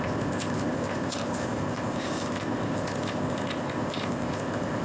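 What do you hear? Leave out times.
A person eating a chicken sandwich: quiet chewing with a few small clicks and rustles, over a steady hum inside a car.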